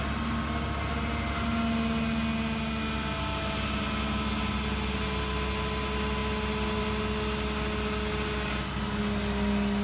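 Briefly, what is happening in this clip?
Crane engine running steadily at raised revs while the cranes hoist and lower the slung concrete section, its pitch drifting slightly up and down.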